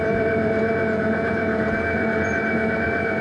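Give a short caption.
Continuous miner tramming at constant speed on its AC traction motors under variable-frequency-drive control, giving a steady whine of several held tones over a low mechanical rumble.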